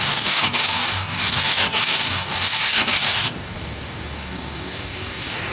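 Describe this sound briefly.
Hand sanding of a rusty steel kukri blade.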